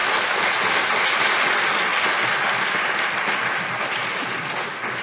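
Audience applauding steadily in a large hall, easing off slightly near the end.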